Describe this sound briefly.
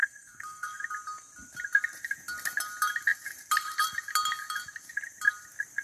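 Bells hung on grazing cattle clanking irregularly as the animals move.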